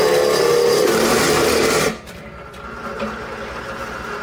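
Benchtop drill press running, its bit cutting through the thin sheet-metal bottom of a galvanized steel bucket. About two seconds in, the loud drilling stops and a quieter whir slowly fades away.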